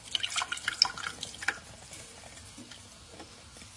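Warm infused coconut oil being poured from a glass bowl through a fine-mesh metal strainer, with faint dripping and patter, mostly in the first two seconds.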